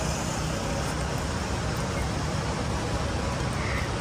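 A truck's diesel engine idling steadily: a low, even hum.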